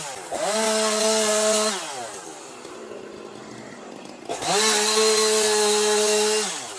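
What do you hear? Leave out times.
Chainsaw revving and cutting into wood in two long runs, its pitch sliding down as it drops back between them.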